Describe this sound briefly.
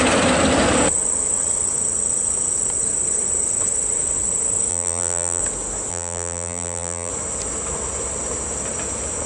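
Heavy Volvo tractor-trailer trucks rumbling by on a dirt haul road, diesel engines under load with the trailers rattling.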